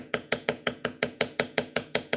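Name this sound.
leather stamping tool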